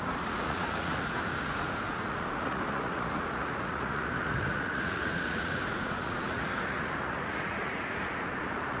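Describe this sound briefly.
Storm at sea around a boat.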